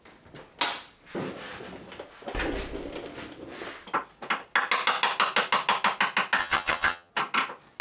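Hand work on a car body as a tight rubber grommet is pushed and worked into its hole: scattered knocks and rubbing, then a fast even run of clicks, about nine a second for a couple of seconds, and a few more near the end.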